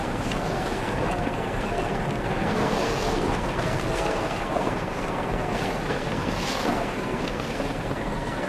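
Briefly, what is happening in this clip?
Steady rushing noise of wind and water around racing yachts under way, with an engine's drone underneath.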